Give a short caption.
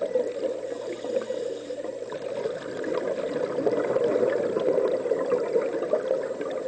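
Continuous underwater bubbling and gurgling from scuba divers' regulator exhaust bubbles, heard underwater, swelling and easing a little over time.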